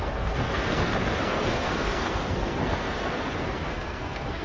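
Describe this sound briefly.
Wind buffeting the microphone over harbour waves washing against a rock breakwater.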